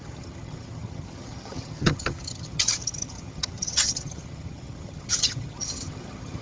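Handling noise aboard a plastic kayak: a knock about two seconds in, then a string of light clicks and rattles as a fishing rod and its tackle are handled.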